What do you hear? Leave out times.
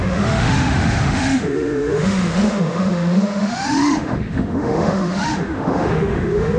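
Brushless motors and propellers of an iFlight Nazgul Evoque F5 5-inch FPV quadcopter whining, their pitch sweeping up and down with the throttle over a rush of air, heard from the camera riding on the drone.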